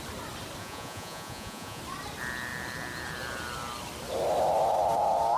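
Capuchinbird calling: a faint held note about halfway through, then a rough grating sound that swells near the end into a loud, held, foghorn-like call.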